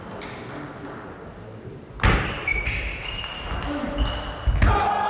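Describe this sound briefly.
Table tennis rally: sharp clicks of the celluloid ball off bats and table.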